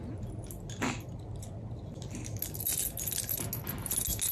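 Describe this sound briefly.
A bunch of keys on a keyring jangling, shaken by hand.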